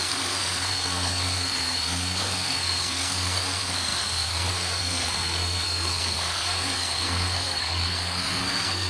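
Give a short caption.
Corded electric disc sander with a foam-backed sanding pad running steadily across a solid oak door. A high, slightly wavering motor whine sits over a low hum and the hiss of the disc on the wood.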